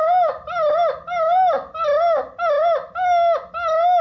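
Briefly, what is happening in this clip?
Basset hound puppy howling.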